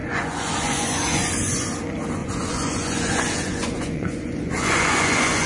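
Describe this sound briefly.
Pencil scratching across paper while drawing straight lines, a soft steady hiss broken by short pauses between strokes.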